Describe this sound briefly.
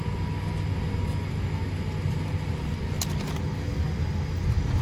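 Cabin noise inside a Boeing 787-8 as it taxis: a steady low rumble from the engines and rolling wheels.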